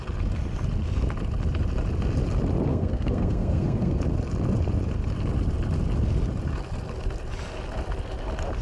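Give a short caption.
Wind buffeting the microphone over the steady rumble of a loaded mountain bike's tyres and drivetrain riding up a dry gravel climb, with a few small clicks.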